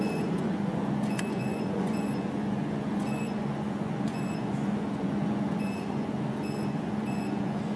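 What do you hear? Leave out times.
Steady low hum of a running desktop jewelry laser welding machine.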